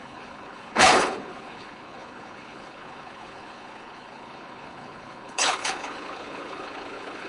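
Two loud bangs as pieces of a flatbed trailer's load are handled, one about a second in and one past the middle, the second followed by a few lighter knocks. Steady street and traffic noise runs underneath.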